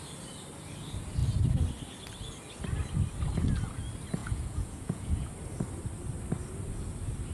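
Rural outdoor ambience: a steady high insect drone with a few faint bird chirps, and scattered low rumbles and thumps.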